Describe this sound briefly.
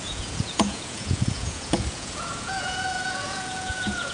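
Hand tool striking an oak log to strip its bark.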